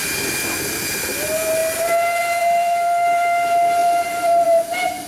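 Steam whistle of the SNCF 141 R 840 steam locomotive blowing one long, steady note for about three and a half seconds, then a brief short toot, over a continuous hiss of steam.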